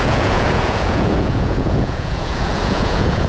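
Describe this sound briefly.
Wind buffeting the microphone over the steady rush of sea surf, loud and unbroken.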